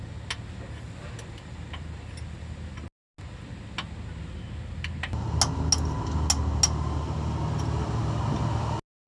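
A steady low engine rumble that grows louder about halfway through, with scattered sharp metallic clicks and knocks from hand tools on the truck's underside. The sound cuts out briefly twice.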